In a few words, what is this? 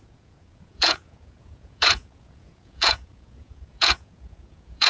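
clock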